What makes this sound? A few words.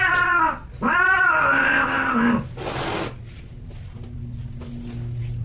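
cat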